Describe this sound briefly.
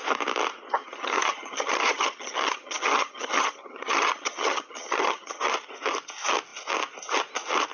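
Blended shaved ice being chewed in big mouthfuls.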